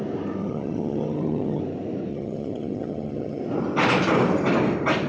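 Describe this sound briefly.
Container-handling machine running under load as it lifts a steel shipping container off a stack.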